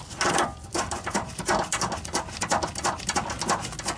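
Irregular light clicks and taps, several a second, of hands handling the metal fuel-line fittings while lining them up on the new lift pump.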